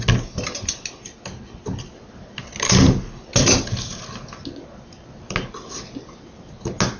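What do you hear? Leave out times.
Scissors snipping through flat reed basket stakes, with the reed clicking and rustling as stakes are bent and tucked into the weaving. A few scattered sharp clicks.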